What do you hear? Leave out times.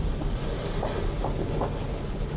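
Wooden planchette sliding across a wooden Ouija board under fingertips.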